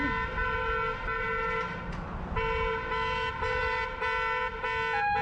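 A vehicle horn honking over and over, a single steady pitch in short and longer blasts with a brief pause about two seconds in; near the end a second, higher-pitched horn joins in. Low traffic rumble underneath.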